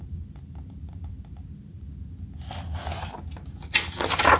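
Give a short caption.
Pages of a large hardcover picture book being turned by hand.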